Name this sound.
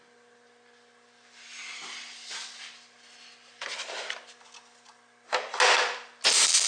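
welder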